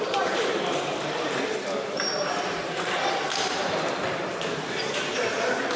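Table tennis balls clicking off bats and tables from several games at once, in quick irregular strings. The clicks echo in a large sports hall over a murmur of voices.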